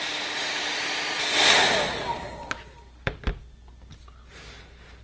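Hand-held hair dryer blowing steadily with a motor hum, then a brief louder rush about a second in as it is switched off and its motor whines down in pitch. A few light knocks follow as it is set down on the wooden table.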